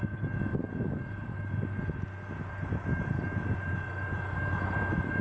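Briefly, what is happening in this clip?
Wind buffeting the microphone over the low rumble of a distant Canadian Pacific train approaching, with a steady high-pitched tone running throughout.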